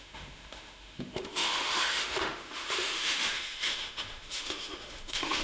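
A sheet of black card being pushed into a cardboard shoebox and pressed flat with the hands. The card rubs and scrapes against the box, with a few sharp clicks; it starts about one and a half seconds in.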